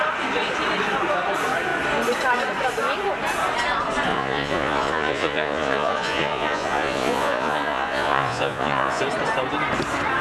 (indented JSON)
{
  "title": "Palmas - TO, Brasil - Vernissage de uma exposição",
  "date": "2010-08-01 19:00:00",
  "description": "Sons de uma vernissage realizada em 2010 no Centro de Criatividade - Espaço Cultural de Palmas/Tocantins.",
  "latitude": "-10.20",
  "longitude": "-48.33",
  "altitude": "253",
  "timezone": "America/Araguaina"
}